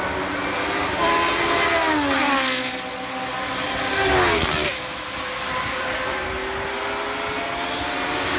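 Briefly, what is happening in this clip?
Historic Formula 1 cars with Cosworth DFV 3.0-litre V8 engines passing at speed, three going by in turn, each engine note falling in pitch as it passes.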